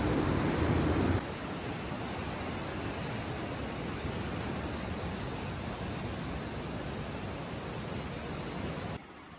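Fast-flowing floodwater rushing in a steady wash of noise. It drops in level about a second in and again near the end.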